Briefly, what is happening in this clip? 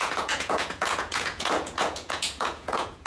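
Hand clapping in a short round of applause.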